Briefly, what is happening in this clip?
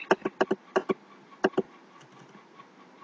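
Computer keyboard keys and mouse buttons clicking as a value is typed into a field.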